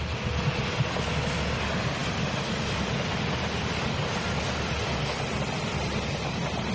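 Taiwan Railway DMU2800 diesel multiple unit passing close by: a steady, loud rumble of its underfloor diesel engines and wheels on the rails, with a sharp click right at the start.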